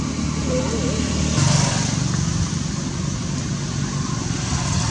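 Low, steady rumble of a motor vehicle engine running in the background. About one and a half seconds in, a short noisy swell briefly rises above it.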